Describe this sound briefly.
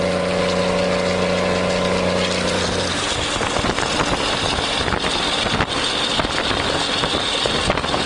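Straight-piped diesel truck engine heard from inside the cab, droning steadily at one speed while cruising.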